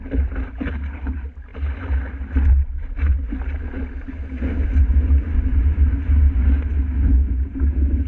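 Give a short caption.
Wind buffeting a board-mounted camera's microphone in a heavy low rumble, over the rushing and splashing of breaking surf around a stand-up paddleboard riding a wave.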